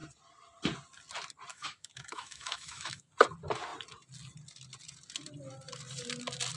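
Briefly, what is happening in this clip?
Thin plastic bags crinkling and rustling in irregular short bursts as hands pack cassava bait dough into them.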